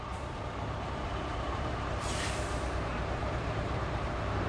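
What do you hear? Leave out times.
Scania V8 truck engines with open exhaust pipes running loud and revving.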